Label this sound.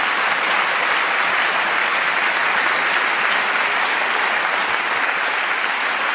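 audience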